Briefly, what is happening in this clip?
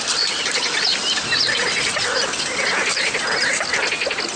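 Little bittern chicks begging at the nest: many short, high chirps and squeaks, scattered and overlapping.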